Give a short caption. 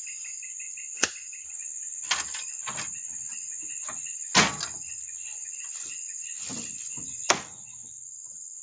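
A steady high chirring of forest insects with pulsing chirps, broken by scattered wooden knocks and clatter as plywood boards are handled and fitted on a pick-up's plywood camper box.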